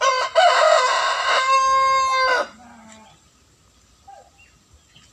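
A rooster crows once, for about two and a half seconds. The crow is rough at the start and ends on a long held note that cuts off cleanly.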